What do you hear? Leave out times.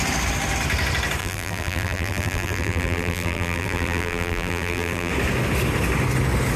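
Street traffic.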